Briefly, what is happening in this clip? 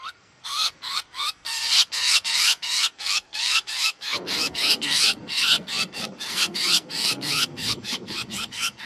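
Drongo calls.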